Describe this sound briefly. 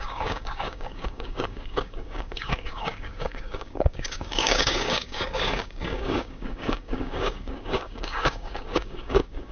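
Soft freezer frost being bitten and chewed close to a clip-on microphone: a dense run of irregular crunches and crackles, with some scraping.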